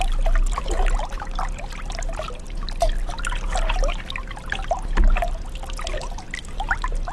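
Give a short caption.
Running water trickling and gurgling continuously, a dense stream of small bubbling notes over a low rumble.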